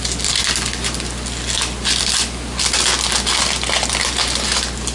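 Paper wrapper of a 1988 Topps Big Baseball Cards pack crinkling and tearing as it is pulled open and peeled off the stack of cards. It comes in a series of irregular crackly bursts, the loudest about two and a half seconds in.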